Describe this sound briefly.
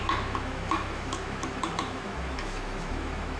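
Small metal spoon clicking against the neck of a plastic bottle and a glass bowl as baking soda is scooped out and tipped in. The clicks are sparse.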